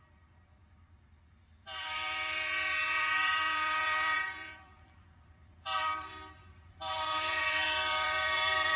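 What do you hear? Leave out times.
Diesel locomotive air horn sounding the grade-crossing signal, a chord of several tones in two long blasts, one short and a final long one: the train is nearing a road crossing. A steady low rumble runs underneath.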